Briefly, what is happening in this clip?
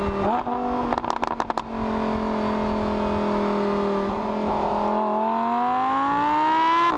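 Lamborghini Huracán's V10 engine heard from inside the cabin under hard acceleration: the engine note climbs steeply, dropping sharply at each quick upshift, settles to a steadier lower note for a while.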